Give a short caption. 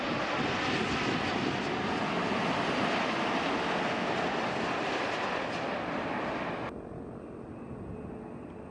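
Jet airliner engines on landing approach.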